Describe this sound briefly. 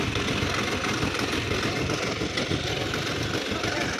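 Piaggio Ape auto-rickshaw engine idling steadily close by.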